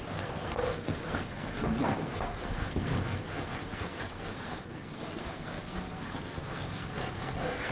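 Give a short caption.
A handheld eraser block rubbing across a whiteboard, wiping off marker writing in repeated strokes.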